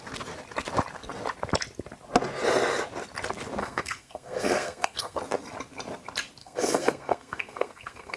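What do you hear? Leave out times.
Close-miked mouth sounds of a man biting and chewing watermelon chunks with konjac jelly: a dense run of small wet clicks, with several louder bursts along the way.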